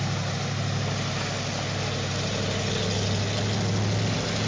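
Heavy fire truck's engine running steadily as it drives through deep floodwater, with a constant wash of water from its wake.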